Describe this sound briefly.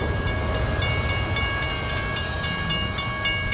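Double-stack intermodal freight train passing close by, with a heavy rumble of cars and the clatter of wheels over the rails.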